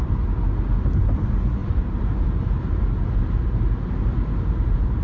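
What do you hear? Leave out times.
Steady in-cabin road noise of a car cruising on a highway: a low, even rumble of tyres and engine, with a faint steady high tone running through it.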